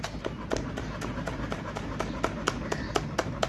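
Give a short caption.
Kitchen knife chopping fresh coriander and green chillies on a cutting board.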